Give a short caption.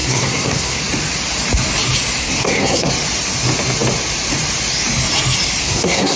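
Six-colour pneumatic pad printing machine with a conveyor running its print cycle.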